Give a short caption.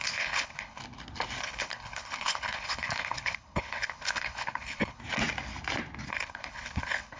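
Paper rustling and crinkling as hands fold and crease a sheet of origami paper. Irregular sharp crackles come as the folds are pressed down.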